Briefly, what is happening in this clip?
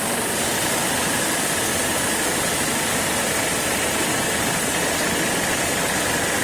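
Commercial bubble-type vegetable washing machine running: a steady, even noise of spray nozzles and churning water in the wash tank, with faint steady tones from its motors.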